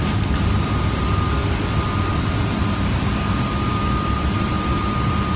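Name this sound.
water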